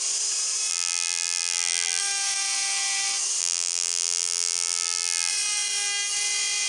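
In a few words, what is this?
die grinder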